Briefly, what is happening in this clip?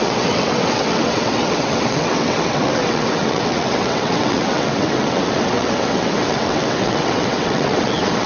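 River water released through the open gates of a barrage, churning in heavy turbulent rapids below it: a loud, steady rush of water.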